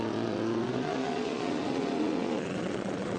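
Car engine under hard acceleration, its pitch rising steadily, heard from inside the cabin. About two seconds in, the engine note drops away into a rough rushing noise.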